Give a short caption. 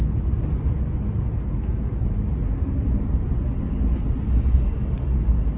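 Steady low background rumble with a faint hiss.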